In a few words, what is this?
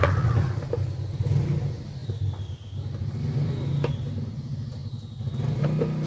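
rumble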